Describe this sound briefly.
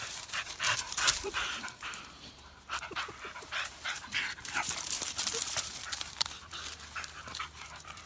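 A beagle-type dog panting and scuffling on gravel as it tugs and chews at a thick rope, with repeated crunching of stones and scraping sounds throughout.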